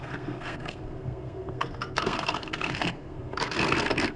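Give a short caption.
White plastic scraper scraping thick frost off the inside walls of a freezer.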